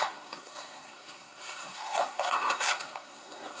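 Flat-blade screwdriver scraping and prying at the edge of a subwoofer's round top cover, faint rubbing at first, then a run of small sharp clicks and scrapes in the second half as the cover's edge is worked loose.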